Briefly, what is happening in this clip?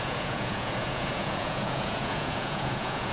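Small waterfall on a spring-fed creek pouring into a pool: a steady rush of falling water.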